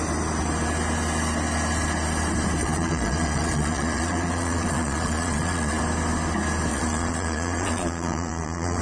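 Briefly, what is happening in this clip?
L&T-Komatsu PC200 tracked excavator's diesel engine running steadily under digging load.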